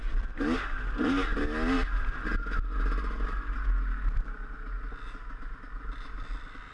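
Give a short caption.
Dirt bike engine running as it is ridden over a rough trail.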